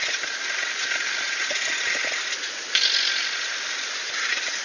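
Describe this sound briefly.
Graphite pencil hatching on paper: faint, rapid scratchy strokes as shadows are shaded in.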